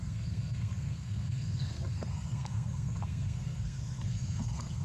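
Steady low rumble, with a faint high insect drone above it and a few small clicks near the end.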